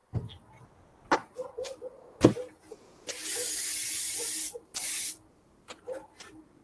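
Airbrush spraying paint in bursts of steady hiss: one of about a second and a half, a brief one, then another starting near the end. A few knocks and clicks come before the first burst.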